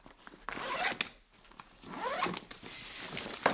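Zipper of a soft fabric bag being pulled, in two strokes about a second apart, with a few sharp clicks near the end as the bag is handled.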